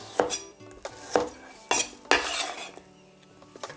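Chinese cleaver (cai dao) knocking on a wooden cutting board four times while slicing fish, the last knock followed by a brief scrape of the blade across the board.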